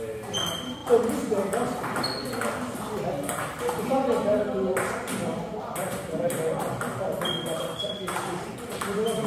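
Table tennis ball being played in a rally: a series of sharp clicks as it strikes the paddles and the table, each with a brief ping.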